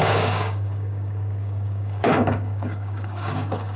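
Cookware being handled at a hot oven, with a clay tagine being taken out: two sharp knocks about two seconds apart, the first right at the start, with rustling noise around them.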